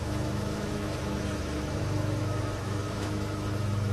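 Room tone: a steady low electrical hum with a few faint steady tones, growing slightly louder about halfway through.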